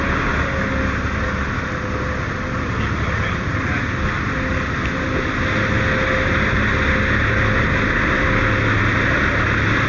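Fire engine's diesel running steadily to drive its pump, a low hum with a steady tone, under a steady hiss.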